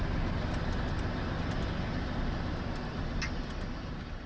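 Scania V8 580 truck driving at road speed, heard from inside the cab as a steady low rumble of engine and road noise, fading out near the end.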